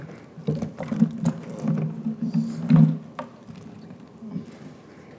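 Laptop being handled and typed on at a lectern, picked up by the lectern microphone: scattered clicks and dull knocks, loudest about three seconds in.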